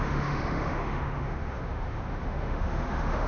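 Road traffic: motorbikes and cars running past, with a pickup truck driving by close near the end.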